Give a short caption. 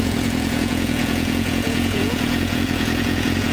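Suzuki GSX-R 750 K5's inline-four engine idling steadily, heard close to the exhaust, with no revving.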